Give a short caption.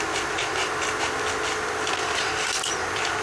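Scissors snipping along the edge of a plastic mailing envelope: a series of short, crisp cuts.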